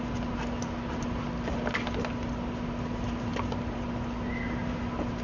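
Footsteps of a person and a leashed dog walking on asphalt: light, irregular taps and ticks, over a steady faint hum.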